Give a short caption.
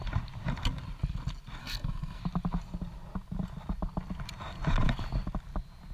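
Kayak out on choppy water in a headwind: steady wind rumble on the microphone and water lapping the hull.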